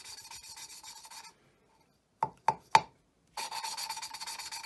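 Engine valve being hand-lapped into its seat with grinding paste on a lapping stick spun between the palms: a gritty metal-on-metal rasping with fast, even back-and-forth strokes. About halfway through the rasping stops, the valve is tapped down on its seat three times in quick succession, and the rasping starts again.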